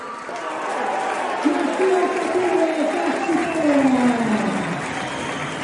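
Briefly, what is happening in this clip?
Players and spectators cheering and shouting at a pesäpallo game.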